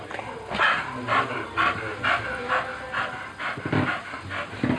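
Staffordshire bull terrier panting in quick, even breaths, about two a second, with one louder breath about a second in.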